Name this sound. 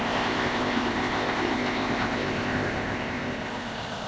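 truck engine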